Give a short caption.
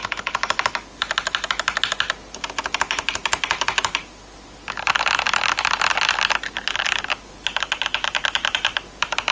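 Typing on a Monsgeek MG75 mechanical keyboard with SP-Star Luminous Cyber switches relubed with 205g0 grease, on its stock plate and stock stabilizers: keys clacking in fast runs.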